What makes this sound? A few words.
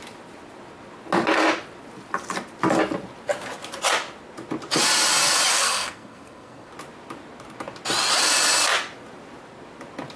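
cordless drill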